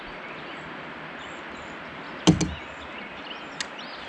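A sharp, hollow knock of gear against the plastic kayak hull about halfway through, with a lighter click right after it and another small click near the end. Under it runs a steady outdoor hiss with faint bird chirps.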